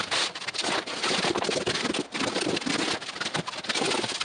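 Cardboard packaging being rummaged through by hand: an irregular run of rustles, crinkles and small clicks, with a few light knocks.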